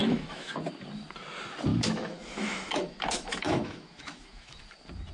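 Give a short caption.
Ursus C-360 tractor's three-cylinder diesel engine. After a few scattered knocks and clatters.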